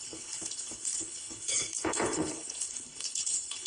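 Cumin seeds and dried fenugreek leaves sizzling in hot oil in an aluminium kadai: a steady hiss with many small scattered crackles and pops, and a louder burst about two seconds in.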